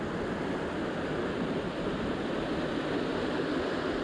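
Ocean surf washing and churning over a rock ledge: a steady, continuous rush of breaking whitewater.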